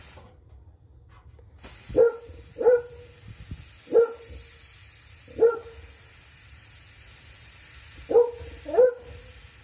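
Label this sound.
refrigerant hiss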